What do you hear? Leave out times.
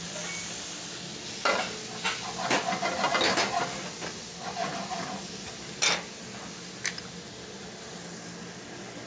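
Chunks of pork, sausage and bacon sizzling in a metal frying pan, stirred with a wooden spatula that scrapes and knocks against the pan in scattered sharp clicks over a steady hiss.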